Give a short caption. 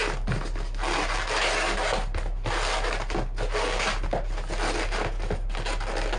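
Inflated latex modelling balloons squeaking and rubbing against each other as they are twisted and pressed together, a loud, dense crackle broken by brief pauses.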